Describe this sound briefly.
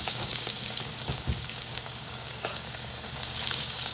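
Battered fish fillets deep-frying in hot oil in a frying pan.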